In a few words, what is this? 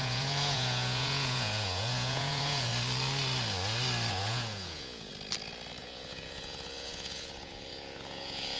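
chainsaw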